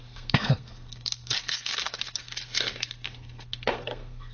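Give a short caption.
Thin plastic cartridge bags crinkling and tearing in irregular bursts as ink cartridges are unwrapped by hand, with a few sharp knocks, over a steady low hum.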